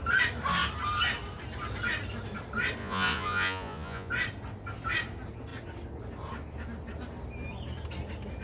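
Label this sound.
poultry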